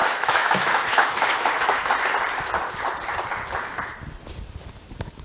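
Audience applauding, the clapping fading away after about four seconds and then cutting off suddenly.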